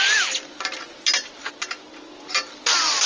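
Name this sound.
angle grinder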